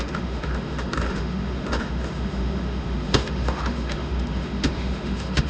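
Paper and card being handled on a tabletop: faint rustles and light taps, with three sharp clicks in the second half, over a steady low hum.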